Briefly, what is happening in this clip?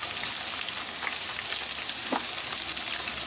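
Coated pieces of karaage deep-frying in a pan of hot oil: a steady, dense sizzle of bubbling oil with scattered small pops.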